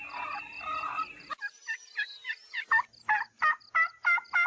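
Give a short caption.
Domestic turkeys calling: gobbles mixed with overlapping chirping calls.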